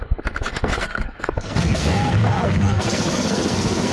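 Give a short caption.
Pickup-mounted heavy machine gun firing.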